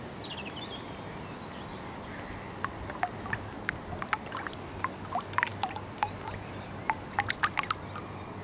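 Small baits scattered by hand dropping into still water, a quick irregular run of small plops, several ending in a short falling 'bloop'. It begins about three seconds in.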